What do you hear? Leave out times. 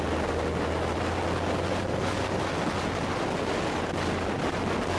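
Kawasaki Z1000's inline-four engine running under way, its pitch drifting up and down with the throttle, heard from the moving motorcycle with heavy wind noise on the microphone.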